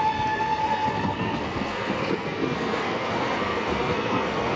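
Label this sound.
freight train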